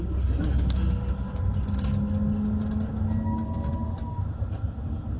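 Tram running along its route: a steady low rumble of wheels on rails and traction motor, with a steady hum through the middle that fades about four seconds in, and a few clicks near the start.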